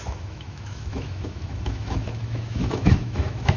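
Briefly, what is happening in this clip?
A cat wrestling with a paper cord inside a cardboard box.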